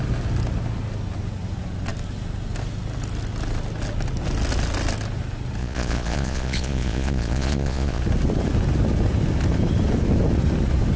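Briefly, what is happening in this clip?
Motor scooter engine running with a low hum during a ride.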